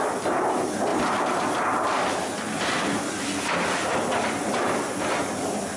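Offset printing press machinery running with a loud, continuous clattering din and hiss, with irregular knocks, as the plate cylinder turns to feed the old printing plate out.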